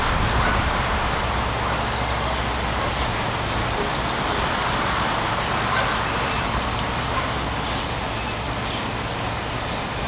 農塘生態公園, Fanshucuo - wind
Small village, wind, Casuarina trees, birds sound, dog sound
Zoom H2n MS +XY
Shuilin Township, 雲151鄉道